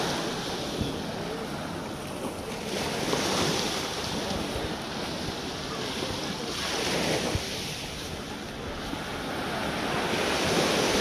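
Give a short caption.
Small sea waves washing up on a sandy beach.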